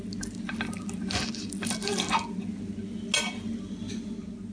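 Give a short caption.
A fork clinking and scraping against a ceramic plate in scattered clicks.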